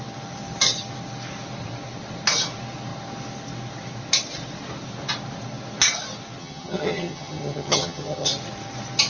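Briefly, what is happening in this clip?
A long steel spoon stirring chicken pieces frying in ghee in a steel karahi, scraping and clanking against the pan.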